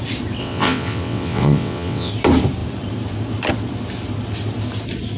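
Objects knocked and set down on a table: four sharp knocks, the loudest two near the middle about a second apart, over a steady low hum.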